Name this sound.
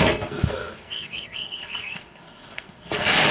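metal drum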